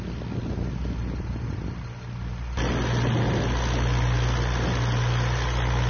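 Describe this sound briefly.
Military vehicle diesel engines idling with a steady low hum.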